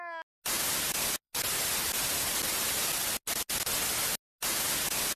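Loud TV static hiss, cutting out briefly to silence about four times as the picture glitches. Just before it, a man's drawn-out crying wail is cut off about half a second in.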